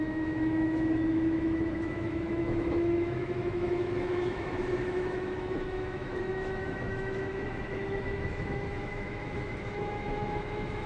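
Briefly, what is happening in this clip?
Inside a Class 319 electric multiple unit gathering speed. The whine of its GEC G315BZ DC traction motors rises steadily in pitch over the wheel and running rumble.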